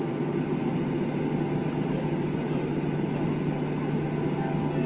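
Cabin noise inside a Boeing 737-800 taxiing after landing: the CFM56 engines idling, heard as a steady drone with a steady low hum under it.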